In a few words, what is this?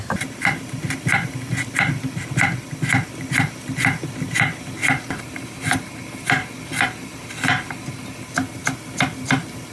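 knife chopping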